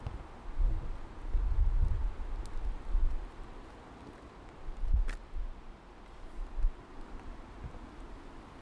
Stepney Rd, Newcastle upon Tyne, UK - under railway bridge Stepney Rd
Walking Festival of Sound
13 October 2019
walk under railway bridge in ouseburn, distant sound of metro and raindrops.